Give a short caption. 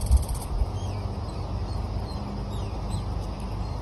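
Eastern chipmunk husking sunflower seeds close by: faint small clicks and crackles.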